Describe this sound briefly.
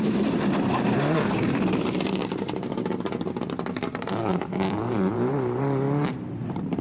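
Subaru Impreza rally car's flat-four engine revving hard at full throttle.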